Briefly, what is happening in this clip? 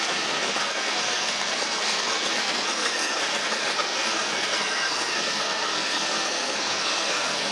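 Union Pacific coal train's hopper cars rolling past close by: a steady, loud noise of steel wheels on the rails, unchanging as the cars go by.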